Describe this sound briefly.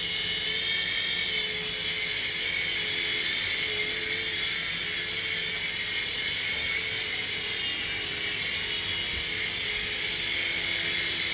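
Small electric motors and rotor of a toy RC helicopter running with a steady high whine that rises and falls slightly in level.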